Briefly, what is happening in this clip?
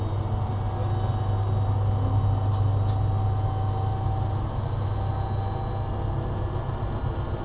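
Steady running noise inside a moving BDZ locomotive's cab: a strong deep hum under a continuous rumble, with faint steady whines above.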